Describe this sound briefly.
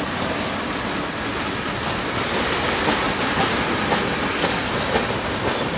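Union Pacific manifest freight train's cars rolling past, a continuous rumble and clatter of steel wheels on rail.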